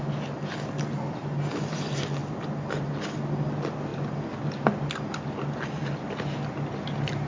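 A person chewing and crunching food, with scattered wet clicks and one sharp click a little past halfway. A steady low hum runs underneath.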